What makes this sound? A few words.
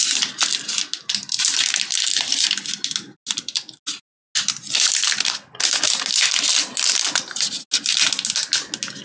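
foil wrapper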